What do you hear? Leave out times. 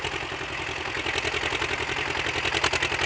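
Vintage tractor engines running steadily under load as they pull ploughs through the soil, with an even, rapid firing beat.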